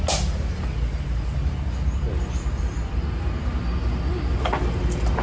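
A few sharp knocks, the loudest about a third of a second in and fainter ones near the end, over a low steady rumble.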